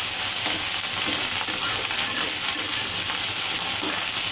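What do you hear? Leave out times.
Fried rice sizzling steadily in a metal kadai while a spatula stirs it, with frequent short scraping clicks of the spatula against the pan over the hiss.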